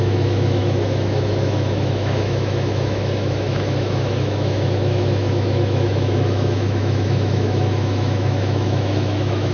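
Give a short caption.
Aquarium pump humming steadily, a low even hum with fainter higher tones over it.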